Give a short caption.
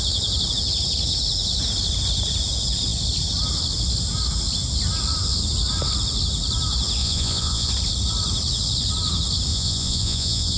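Steady high-pitched insect chorus with a fast pulsing trill, over a low background rumble.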